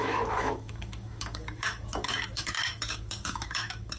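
Steel spoon clinking and scraping against a steel pot and the paste container as thick ground rice paste is scraped off into milk. A quick run of sharp, irregular clinks comes from about a second in until near the end.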